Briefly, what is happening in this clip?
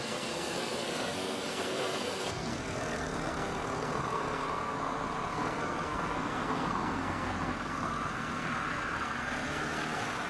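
Small motorcycle engine running on hydrogen fed through a hand valve instead of the throttle, its pitch rising and falling as the bike is ridden.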